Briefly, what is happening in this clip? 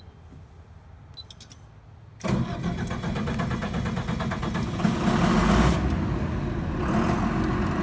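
Cummins diesel engine of a 105 kW generator in a sound-attenuated enclosure starting.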